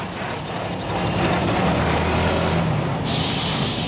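Heavy flatbed truck driving past at close range: engine rumble and tyre noise that swell to their loudest about two seconds in, then ease as it pulls away.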